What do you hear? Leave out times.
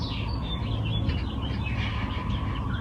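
Small songbirds chirping and singing in many short, overlapping calls, faint over a low steady hum.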